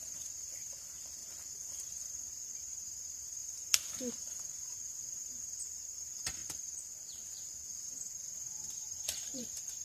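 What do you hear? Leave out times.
A steady, high-pitched insect chorus that runs unbroken, with scattered sharp clicks and snaps over it.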